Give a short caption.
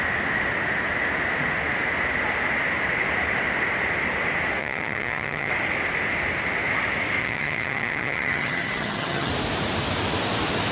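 Waterfall and rocky stream cascade rushing: a steady, even wash of water noise.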